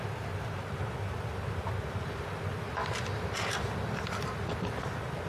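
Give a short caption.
A steady low hum runs throughout.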